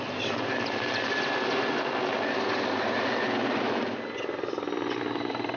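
Mil Mi-24 attack helicopter in display flight: steady rotor chop with a turbine whine from its twin turboshaft engines. About four seconds in the sound drops a little and loses some of its top.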